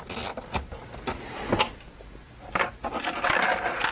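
Wires rustling and clicking as they are handled, then near the end a plastic cable tie pulled tight through its catch with a quick zipping rattle.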